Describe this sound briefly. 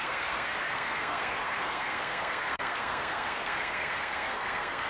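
Audience applauding steadily.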